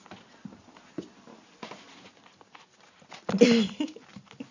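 A Tibetan Terrier puppy mouthing and nosing a phone right at the microphone: scattered light clicks and rubbing, with a brief loud pitched sound and scuffle about three and a half seconds in.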